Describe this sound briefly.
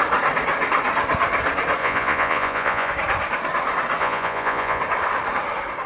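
Train running on the track.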